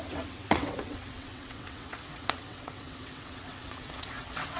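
Sliced onions and whole spices frying in oil in a wok, a steady sizzle. There is a sharp knock about a second in and a smaller click a couple of seconds later. Near the end the oil crackles more as a wooden spatula stirs the onions.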